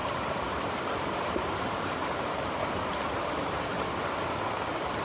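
A river rushing steadily, an even wash of flowing water, with one brief click about a second in.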